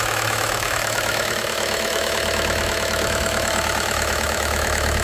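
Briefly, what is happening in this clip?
Cat 262C skid steer's diesel engine running at idle, heard close up through the open rear engine door.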